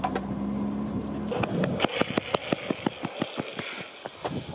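A car engine running steadily for about a second and a half, then a fast, even run of sharp clicks, about six a second.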